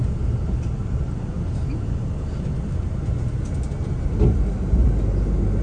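Steady low engine and road rumble inside a moving transfer bus, with a single thump about four and a half seconds in.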